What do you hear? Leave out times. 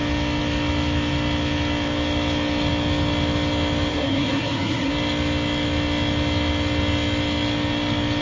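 Steady machine hum with several held tones over a low rumble, unchanging throughout.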